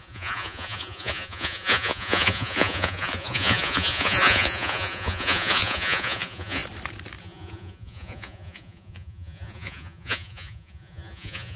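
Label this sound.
footsteps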